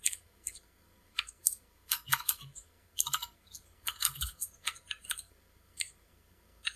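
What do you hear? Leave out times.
Typing on a computer keyboard.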